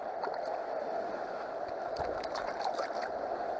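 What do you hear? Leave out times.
Shallow river water running and gurgling close to the microphone.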